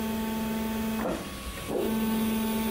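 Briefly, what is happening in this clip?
DTF printer's film-feed motor running with a steady hum, driving the film backwards through the rollers.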